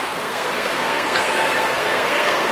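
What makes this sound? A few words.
traffic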